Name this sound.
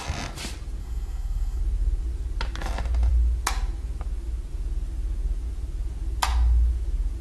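knocks and clicks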